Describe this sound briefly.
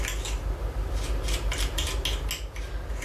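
Small metal spoon stirring and scraping damp granulated sugar in a small glass bowl, working liquid dye into it.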